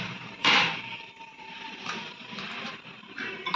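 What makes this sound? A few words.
egg cracking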